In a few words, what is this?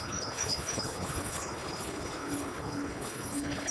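chirping animal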